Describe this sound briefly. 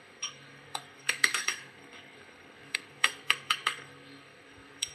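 A metal spoon clinking and scraping against glass tumblers and a cut-glass bowl as mashed dragon fruit is spooned into the glasses.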